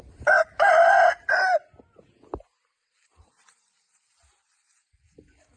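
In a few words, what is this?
rooster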